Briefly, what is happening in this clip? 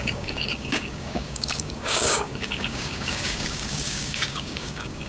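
Close-miked eating of Mi Sedaap instant noodles by hand: strands slurped into the mouth and chewed, with a few short, sharp slurping noises.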